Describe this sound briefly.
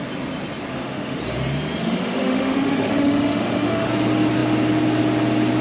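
Case IH 2388 combine's six-cylinder diesel running steadily.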